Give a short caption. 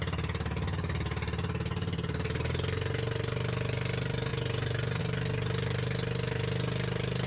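Small fishing boat's engine running steadily while under way, with wind and water hissing against the hull.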